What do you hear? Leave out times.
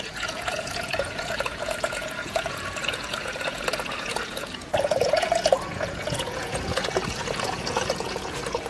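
Milk poured in a steady stream from an aluminium mug through a metal tea strainer into a terracotta pot, splashing into the milk already in the pot.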